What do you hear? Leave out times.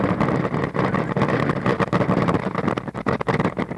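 Drag-racing car engines running loud at full throttle, in long stretches broken by short drops.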